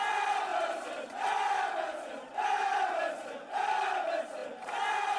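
Football crowd chanting in unison, a loud falling phrase repeated about five times, roughly once a second.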